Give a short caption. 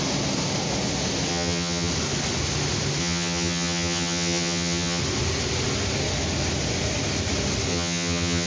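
Vibro separator grain cleaner running steadily: a motor-driven vibrating-screen machine humming, with the hiss of wheat grain pouring through it.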